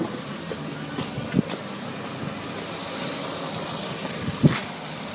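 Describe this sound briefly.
A Citroen Xsara Picasso's 1.6-litre petrol engine idling steadily, heard first faintly from inside the cabin.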